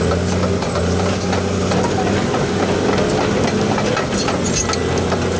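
Crawler bulldozer's diesel engine running steadily with a low hum, with many short sharp clicks and cracks scattered over it.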